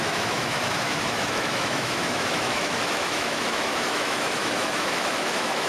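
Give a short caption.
Steady rushing roar of a jet airliner running on the ramp, with a few faint steady tones beneath the rush.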